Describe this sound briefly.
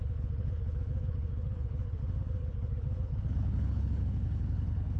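Motorcycle engine running under way with a steady low drone.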